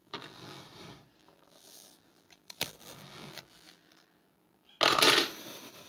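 A figure being sent down the hard plastic slide of a Big Yellow Teapot toy house makes these sounds: plastic scraping, a sharp click about two and a half seconds in, and a loud half-second scraping rush near the end, the loudest sound.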